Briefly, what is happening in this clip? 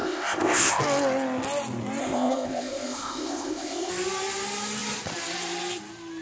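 Hillclimb race car engine at full throttle.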